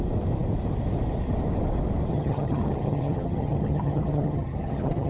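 Steady low rumble of wind buffeting the microphone, with a faint high hiss above it.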